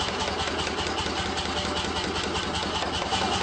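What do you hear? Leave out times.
Power hammer pounding a red-hot steel bar between its dies in a rapid, even run of blows, over the steady hum of the machine.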